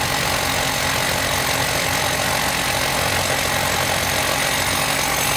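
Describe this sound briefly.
Rotary hammer drill boring into concrete, a steady hammering run with a high whine.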